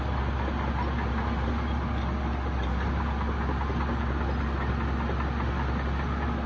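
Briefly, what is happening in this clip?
Heavy diesel earthmoving machinery running steadily with a deep rumble.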